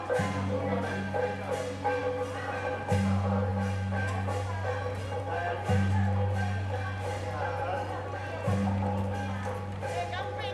Aly., Ln., Tonghua St., Da’an Dist. - temple festivals
in a small alley, temple festivals, The sound of firecrackers and fireworks
Sony Hi-MD MZ-RH1 + Sony ECM-MS907